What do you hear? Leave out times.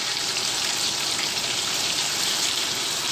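Chicken pieces deep-frying in hot oil in a frying pan, a continuous sizzle that swells louder in surges early on as more pieces go into the oil.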